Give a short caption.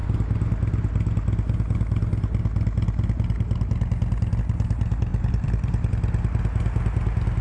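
2013 Harley-Davidson CVO Road King's Screamin' Eagle Twin Cam 110 V-twin idling with a steady low rumble through Vance & Hines exhaust.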